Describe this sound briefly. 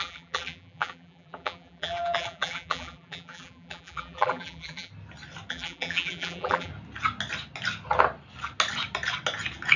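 Homemade glue-and-borax slime being squished and stretched by hand, making irregular sticky clicks and pops.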